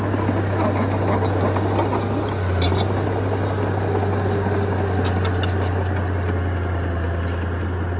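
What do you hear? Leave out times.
Heavy diesel engine of earthmoving machinery running with a steady low drone that dips briefly a few times, with scattered sharp knocks over it.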